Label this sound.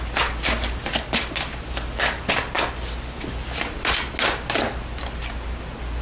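playing cards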